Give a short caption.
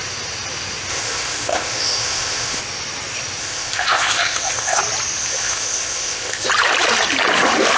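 Intermittent splashing and rustling from hands working beside a stream, in uneven clusters, with a few sharp clicks and a faint steady high hiss underneath.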